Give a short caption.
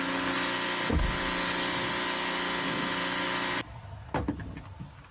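Pressure washer running steadily with a high whine, spraying water onto rubber horse stall mats.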